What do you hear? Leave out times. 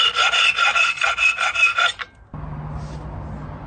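Hacksaw cutting through a metal window-handle screw held in a clamp.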